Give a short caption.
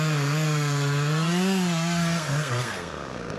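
Chainsaw idling.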